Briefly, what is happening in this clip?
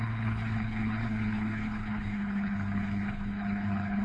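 Motorcycle engine recorded by a camera mounted on the bike as it laps a track: the engine note rises and falls with the revs through the corners.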